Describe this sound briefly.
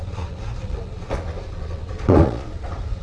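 Tall wooden stool handled on a tiled floor: light wooden knocks and scrapes as it is tipped and wiped with a cloth.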